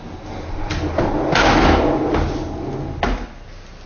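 Cardboard boxes and packaging being handled: a knock at the start, a louder scraping rustle that peaks just before the middle, and another knock near the end.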